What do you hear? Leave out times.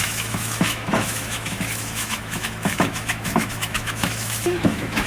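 Ground meat being kneaded and squeezed by a gloved hand in a glass bowl: irregular wet squishing and slapping sounds, over a steady low hum.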